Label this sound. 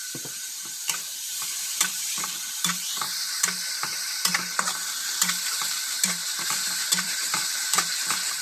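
stir-frying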